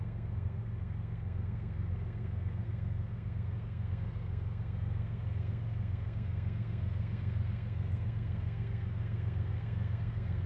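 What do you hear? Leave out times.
Diesel engines of several BNSF freight locomotives leading a train of tank cars, a steady low rumble with a throb, growing louder as the train approaches.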